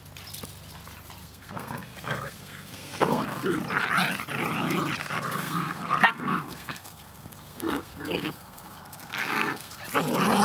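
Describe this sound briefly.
Puppies play-fighting, growling and yipping in short bursts with quieter stretches between.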